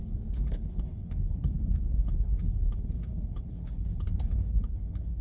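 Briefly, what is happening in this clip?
Car cabin road rumble as the car drives slowly on a wet lane.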